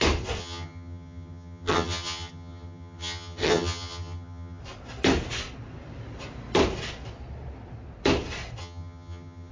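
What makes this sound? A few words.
cricket bat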